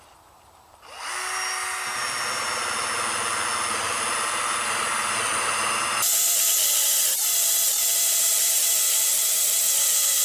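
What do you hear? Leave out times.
Cordless drill spinning a fluted rubber eraser wheel against a fibreglass boat hull, stripping off old vinyl lettering.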